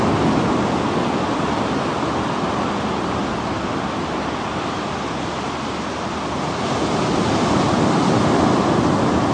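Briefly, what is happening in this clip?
Ocean surf breaking and washing up onto a sandy beach.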